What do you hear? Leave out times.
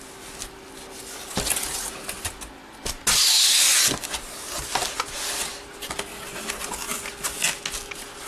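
Hands handling a shrink-wrapped cardboard box and photo packaging.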